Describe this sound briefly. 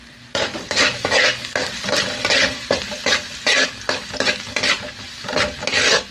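A metal spoon scraping and stirring minced garlic around a wok as it fries.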